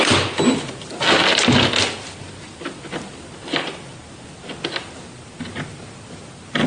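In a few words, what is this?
cordless drill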